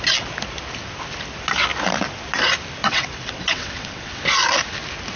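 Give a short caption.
Metal ladle clinking and scraping against a steel wok while chopped vegetables are stirred into sauce. The strokes are sharp and irregular, some single knocks and some short scrapes.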